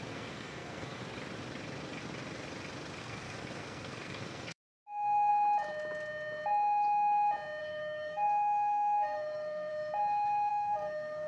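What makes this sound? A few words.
crossing alarm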